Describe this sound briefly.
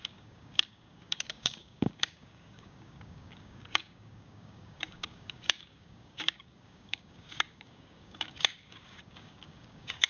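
Crinkling nylon of an inflatable sleeping pad being folded and rolled to squeeze the air out.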